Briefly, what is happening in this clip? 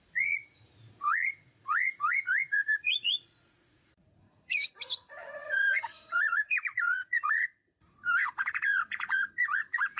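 White-rumped shama (murai batu) singing.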